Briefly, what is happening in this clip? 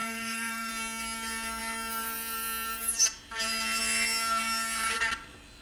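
Electric dental handpiece spinning a bur, grinding down a plastic screw cap to crown level on a temporary restoration.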